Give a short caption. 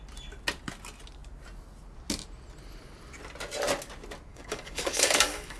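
Clicks, knocks and scraping rattles of an old PC's motherboard being slid out and handled in its case.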